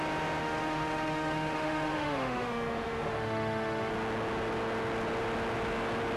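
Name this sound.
electric motor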